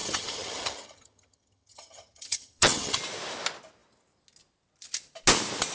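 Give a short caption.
Gunshots from a cowboy action shooter's shouldered long gun.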